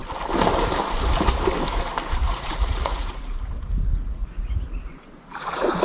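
Gusts of wind rustling the bankside trees and buffeting the microphone: a low rumble throughout, with two swells of hiss, the first lasting about three seconds and the second rising near the end.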